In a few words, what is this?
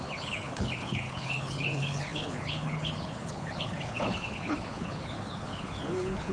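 bird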